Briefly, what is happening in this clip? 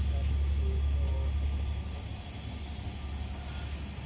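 Train of Pullman coaches rolling past at a platform, wheels running on the rails.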